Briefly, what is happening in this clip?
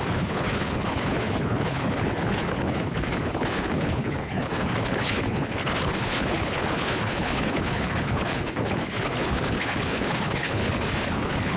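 Wind rushing over the microphone at the open window of a fast-moving express train, over the steady running rumble of the coach on the track.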